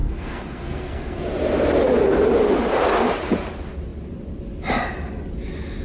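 A person's long, breathy gasp that swells and fades over about two seconds, followed by a short breath.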